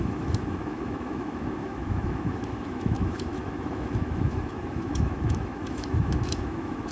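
Plastic tiles of a 15-tile sliding puzzle clicking as fingers push them around, in irregular sharp clicks over a steady low rumble.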